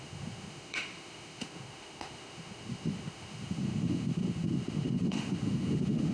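Four short, sharp clicks, the loudest about a second in, the next two close behind it and the last near the end, over a low rumbling noise that builds through the second half.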